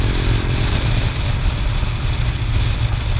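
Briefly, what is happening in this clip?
Wind rush and engine rumble from a motorcycle riding at road speed, picked up by a camera mounted on the bike.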